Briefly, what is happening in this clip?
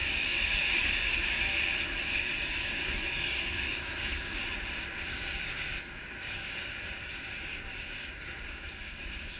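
Wind rushing over the microphone and skis hissing on packed snow during a downhill run.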